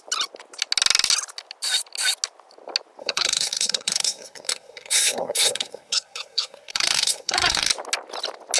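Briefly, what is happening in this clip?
Cordless power driver sinking screws into the timber beams of the base, running in many short ratcheting bursts that stop and start throughout.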